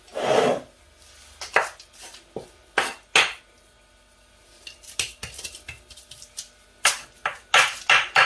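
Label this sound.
spatula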